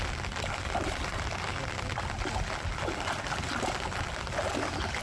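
Legs wading and sloshing through shallow floodwater, with small irregular splashes.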